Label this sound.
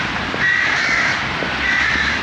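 bird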